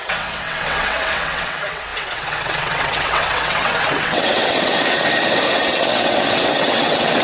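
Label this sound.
helicopter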